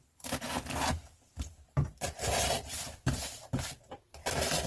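Knife blade slitting the packing tape on a cardboard parcel: a run of short scraping cuts, with a few sharp taps of the blade or box on the table.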